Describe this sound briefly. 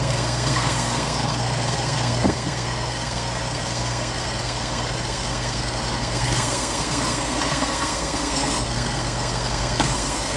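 Combination belt and disc sander running steadily with a low hum as an oak block is sanded on the belt. After a short gap, a Festool Domino joiner runs, its motor pitch dipping and rising as it cuts loose-tenon mortises in the oak.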